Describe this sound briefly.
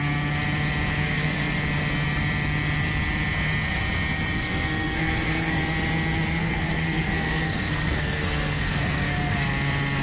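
Comer C50 50 cc two-stroke kart engine running at high revs, heard up close from the kart itself.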